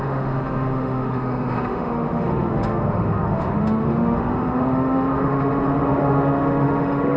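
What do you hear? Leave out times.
Toyota Prius ZVW30's 1.8-litre 2ZR-FXE four-cylinder engine running hard, heard inside the cabin with road and wind noise.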